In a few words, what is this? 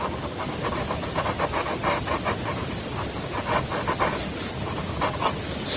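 pencil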